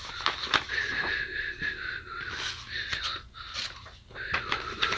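Paper magazines being handled: irregular crinkling and rustling with small clicks as the pages and covers are moved and shuffled.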